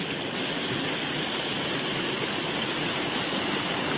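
Shallow stream running over rocks and gravel, a steady rushing of water.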